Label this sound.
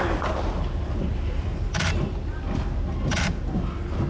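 applause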